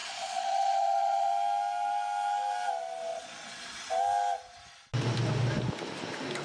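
A steam whistle blowing one long chord-like blast of about three seconds, then a short second blast. Then an abrupt switch to a steady low hum with scattered clicks.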